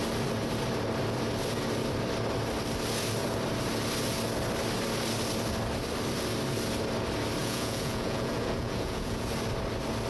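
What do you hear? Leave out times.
Motorboat engine running steadily at speed, with wind buffeting the microphone and water rushing in the wake.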